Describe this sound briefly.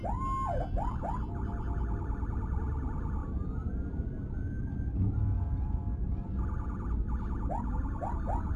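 Emergency-vehicle sirens of a police escort convoy and an ambulance sounding together.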